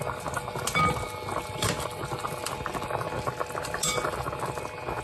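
Chicken curry bubbling steadily at a boil in a pot, with a few sharp, briefly ringing clinks of tongs against the pot and glass bowl as chicken pieces are lifted out. The loudest clinks come nearly a second in and about four seconds in.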